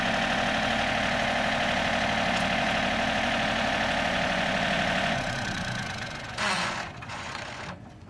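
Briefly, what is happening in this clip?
Three-cylinder diesel engine of a John Deere 4300 compact tractor running steadily as the tractor is driven slowly.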